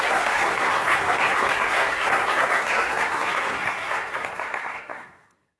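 Audience applauding in a lecture hall, a dense steady clapping that fades out about five seconds in.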